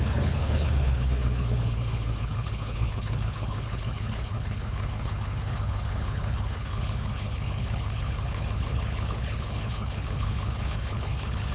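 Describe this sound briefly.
Ford 7.3 PowerStroke V8 turbo-diesel fitted with DIY 205/80 hybrid injectors cold-starting at −13 °C after an hour on the block heater.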